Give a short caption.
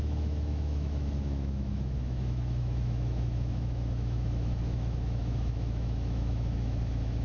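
A Mooney light aircraft's piston engine and propeller droning steadily, heard inside the cabin on final approach.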